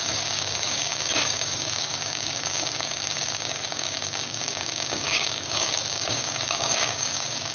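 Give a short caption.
Rice and vermicelli toasting in butter in a stainless-steel pot, sizzling steadily while a metal spoon stirs and scrapes through it with scattered clinks against the pot: the toasting stage of rice pilaf.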